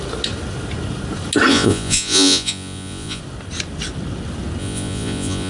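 Small steel and brass model-locomotive parts (a crosshead on its slide bars) being handled by hand: a few sharp metallic clicks and a short rub about one and a half seconds in, then faint ticks.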